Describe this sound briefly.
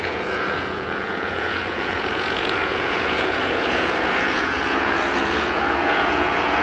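Engines of several vintage racing motorcycles running hard at speed, their overlapping pitches rising and falling as the bikes accelerate and shift gears.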